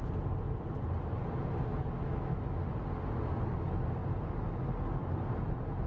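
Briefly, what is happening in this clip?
Steady road noise inside a car's cabin at highway speed, made up of tyre and engine noise and heaviest in the low range.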